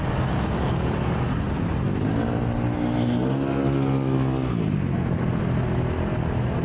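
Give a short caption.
A motor vehicle's engine running close by over steady wind and road noise.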